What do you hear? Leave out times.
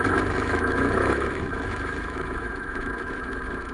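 Motorcycle running through city streets, heard from the rider's bike-mounted camera as steady engine and road noise.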